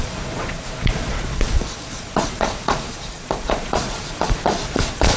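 Chalk writing on a blackboard: a string of short, sharp, irregular taps as the chalk strikes the board, coming faster in the second half, the loudest near the end.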